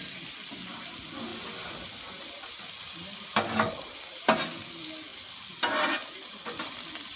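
Burger patty and potato rounds sizzling on a hot flat top griddle, a steady hiss. A perforated metal spatula clacks against the griddle plate a few times, with a short scrape about five and a half seconds in, as the potatoes are pushed around.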